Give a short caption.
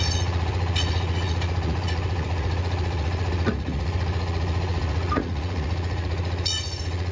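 A steady engine hum running evenly.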